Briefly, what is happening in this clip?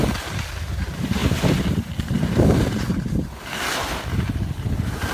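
Wind buffeting the microphone of a phone carried by a skier moving downhill, with skis hissing over the snow in a few swishes.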